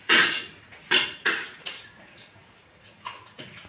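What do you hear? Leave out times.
Sounds of a meal being eaten at a table: about a dozen short, irregular clicks and smacks.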